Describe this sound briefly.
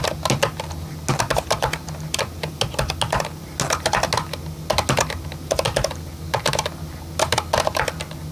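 Typing on mechanical keyboards, a switch-feel comparison test: short runs of keystrokes.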